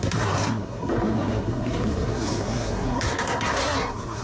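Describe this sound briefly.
Dishes and pots clattering at a commercial kitchen sink.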